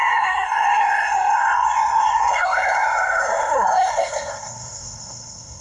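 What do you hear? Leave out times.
Coyote howls blown on a hand-held howler call: one long howl that falls in pitch and breaks. After a short pause comes a longer run of several howls and yips overlapping, which fits coyotes answering the call. Insects drone steadily and high throughout.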